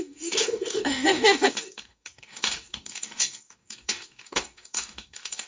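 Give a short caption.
Hard candy canes clattering against one another and a glass tabletop as they are hooked out of a pile with a candy cane held in the mouth: a stream of quick, irregular clicks and taps.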